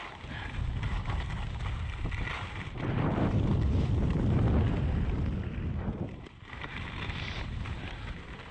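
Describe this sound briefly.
Wind buffeting the microphone of a helmet- or body-mounted action camera at skiing speed, mixed with the hiss and scrape of skis over crusty packed snow.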